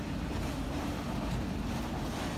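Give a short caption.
Union Pacific autorack freight cars rolling past at speed: a steady loud rumble of steel wheels on rail, with continual clickety-clack of wheels over the rail joints and crossing.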